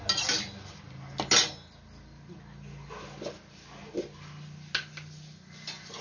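Steel ladle clinking and scraping against a stainless steel pan while stirring thick mutton gravy, with several sharp clanks, the loudest about one and a half seconds in. A low steady hum runs underneath.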